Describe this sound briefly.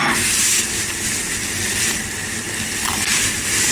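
Water boiling in a steel pot as mushroom pieces are pushed in from a bowl with a wooden spatula.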